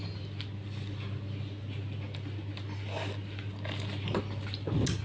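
A toddler licking and sucking on a watermelon ice lolly: faint wet mouth sounds and small clicks, with one louder slurp about four and a half seconds in, over a steady low hum.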